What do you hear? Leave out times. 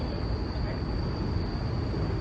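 Insects trilling in one unbroken high-pitched tone, over a steady low background rumble.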